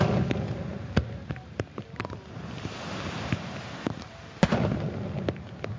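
Aerial fireworks bursting: a loud boom just after the start and another about four and a half seconds in, each trailing off in a low rumble, with scattered smaller pops between.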